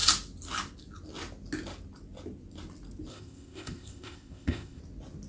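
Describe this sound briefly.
Biting into crisp papad and chewing it.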